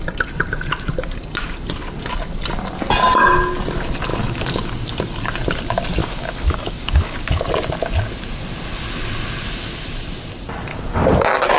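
Dark stout poured from a glass bottle into a cast iron Dutch oven of stew meat and vegetables, a soft steady pouring hiss with small clicks and one sharp clink about three seconds in. Near the end a spoon stirs and scrapes loudly in the pot.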